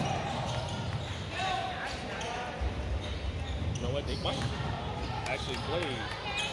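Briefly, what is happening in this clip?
Sounds of a basketball game in a large, echoing gymnasium: overlapping, indistinct voices of spectators and players, with a basketball bouncing on the hardwood floor.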